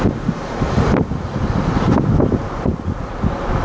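Wind buffeting the microphone of a camera in a moving car, a low rumble broken by several brief thumps.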